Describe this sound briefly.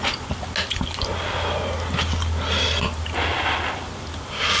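Close-miked eating sounds: chewing pho noodles with soft, wet mouth clicks.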